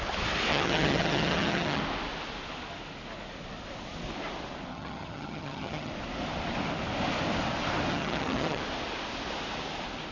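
Small waves breaking and washing up a sandy shore, the surf swelling twice, with some wind on the microphone.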